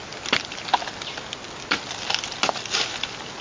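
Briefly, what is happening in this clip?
Hatchet chopping into a cashew tree trunk.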